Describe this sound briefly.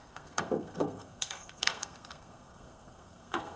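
Hard plastic mounting bracket and brass ball valve clicking and knocking together as they are handled and fitted: a scatter of separate clicks and light knocks.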